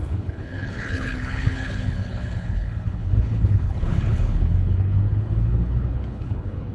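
Car engine and road noise heard from inside the cabin of a moving car: a steady low rumble.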